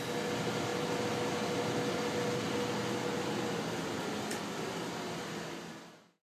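Shoe repair finishing machine running with a shoe heel held against its spinning wheel: a steady whirring grind with a faint steady tone. It fades out near the end.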